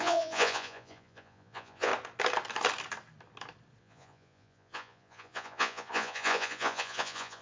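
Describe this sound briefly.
Plastic toy links and rings rattling and clicking against a baby activity jumper's tray as a toddler handles them.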